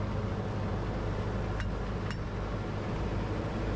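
Nilgiri Mountain Railway steam locomotive standing with steam blowing off in a loud, steady hiss over a constant low hum. Two sharp metallic clinks come about two seconds in.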